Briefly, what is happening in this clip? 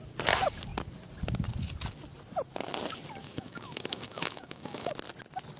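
Grey francolin foraging on the ground close by.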